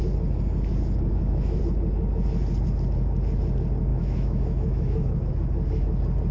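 Fishing boat's engine running with a steady low hum, under wind noise on the microphone.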